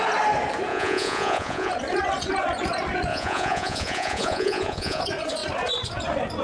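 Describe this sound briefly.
A basketball bouncing on the sports-hall floor during live play, with indistinct voices of players and spectators and the hall's reverberation.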